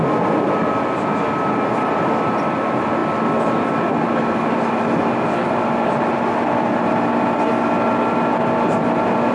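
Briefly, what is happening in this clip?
Interior running sound of a JR East 205-series EMU motor car (MoHa 205-612) under way: steady whine from the DC traction motors and gears over rumbling wheel and rail noise, the pitch holding nearly level at a steady speed.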